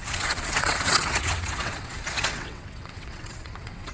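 Dry leaf litter and twigs on the forest floor rustling and crackling under hands at work, a dense run of small crackles for the first two and a half seconds that is loudest about a second in, then quieter.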